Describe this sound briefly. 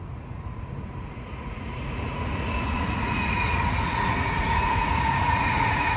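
A Stadler FLIRT electric commuter train (Finnish Sm5) passing close by.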